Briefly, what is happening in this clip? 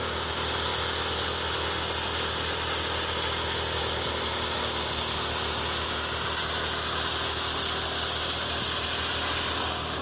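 Tractor-driven wheat thresher running steadily: the tractor engine and the belt-driven threshing drum and blower make a loud, continuous drone.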